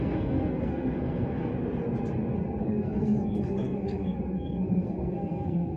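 JR Yamanote Line E235-series electric train running, heard from inside the carriage: a steady rumble of wheels on rail with a low motor hum that falls a little in pitch.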